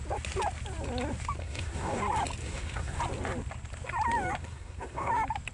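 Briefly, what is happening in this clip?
Nursing puppies whimpering and squeaking: a scattered string of short, wavering, high cries.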